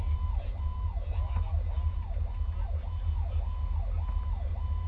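Fire truck's siren heard from inside the cab, its pitch rising and falling quickly, about three sweeps every two seconds, over the steady low rumble of the engine and road.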